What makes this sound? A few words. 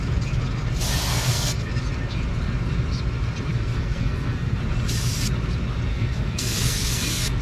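airbrush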